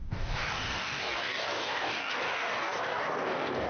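High-power rocket motor burning at liftoff: a loud, steady rushing noise with crackle that starts suddenly a fraction of a second in and carries on as the rocket climbs.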